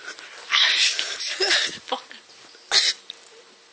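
People stifling laughter in breathy, wheezy bursts, with one short sharp burst about three seconds in.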